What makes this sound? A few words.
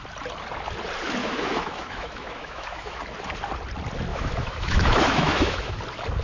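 water splashing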